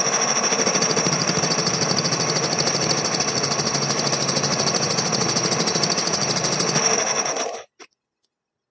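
Gear-slotting machine running, its reciprocating cutter chattering fast and evenly with a steady high whine as it cuts teeth into a gear blank. It stops suddenly about eight seconds in.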